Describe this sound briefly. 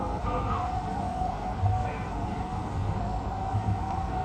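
Interior cab sound of an LA Metro P2550 light rail car running along the track: a steady low rumble of wheels on rail.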